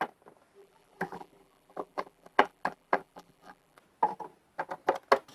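Hard plastic Littlest Pet Shop figurines tapped and hopped along a wooden tabletop: an uneven run of small clicks and knocks, a few each second.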